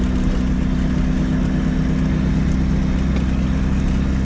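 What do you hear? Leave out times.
Turbocharged VW Gol engine running at a steady cruise, heard from inside the cabin as an even, unchanging drone.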